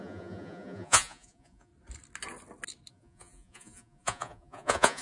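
A soft rustle, then a handful of sharp, irregular clicks and taps from handling nail-art tools and small metal decoration parts, the loudest about a second in and again about five seconds in.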